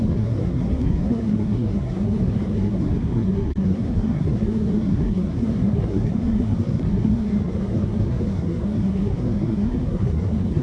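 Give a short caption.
Steady low machine drone with one constant humming tone, holding an even level throughout.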